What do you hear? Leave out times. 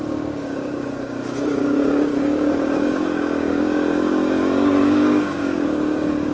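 Yamaha TW200's single-cylinder four-stroke engine riding along a dirt track.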